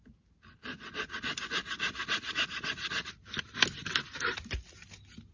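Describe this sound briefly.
Hand saw cutting through a dry dead branch in quick, rasping back-and-forth strokes.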